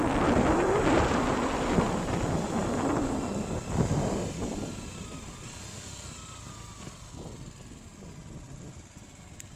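A motor vehicle's engine running close by and then fading away over several seconds as it drives off.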